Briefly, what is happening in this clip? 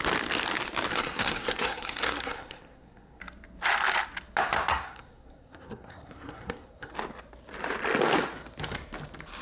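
Plastic food pouches crinkling and rustling in repeated bursts as they are handled and packed into a plastic storage basket. Before that, a quiet steady hum with a single sharp click.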